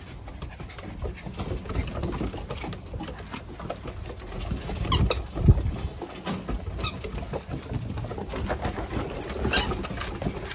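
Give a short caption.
German Shepherd–Husky mix puppies playing on a wooden deck: paws and claws pattering and scrabbling on the boards, with a few short squeaky yips.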